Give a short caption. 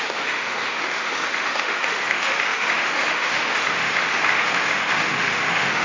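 Concert audience applauding steadily, a dense patter of many hands clapping, as performers come on stage.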